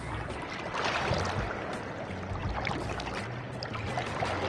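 Small waves lapping and sloshing at the water's edge close to the microphone, a steady watery wash.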